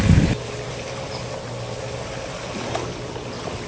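Wind buffeting the microphone for about half a second, then faint water movement in an above-ground swimming pool over a low steady hum.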